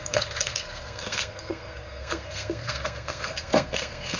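Light clicks, taps and rattles of hands handling the metal frame and parts of a disassembled LCD monitor, with one sharp knock about three and a half seconds in.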